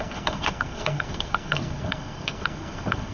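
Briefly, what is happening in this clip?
A square sheet of origami paper being handled and folded by hand: irregular rustling and crackling of the paper, with sharp clicks and taps as creases are pressed down.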